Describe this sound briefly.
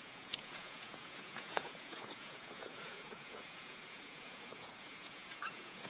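A steady, high-pitched insect chorus with a fast pulsing trill throughout.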